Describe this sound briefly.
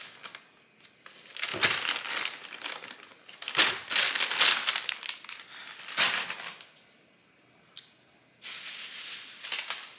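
Plastic produce bag of pears crinkling and rustling as it is handled.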